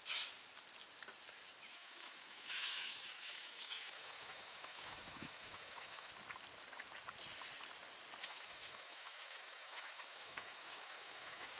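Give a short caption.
Curry simmering and hissing in a wok, under a steady high-pitched insect drone.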